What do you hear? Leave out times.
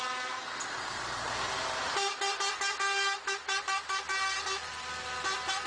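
Truck air horns blowing: many short, rapid blasts.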